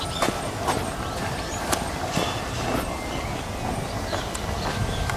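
Footsteps of someone walking with the camera, a series of light steps about two a second, over a steady low background noise.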